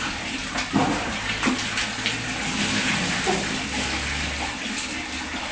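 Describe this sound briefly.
Water splashing and pouring as a plastic dipper scoops from a bucket and tips water into a top-loading washing machine's tub to rinse it out, with a few short knocks of plastic.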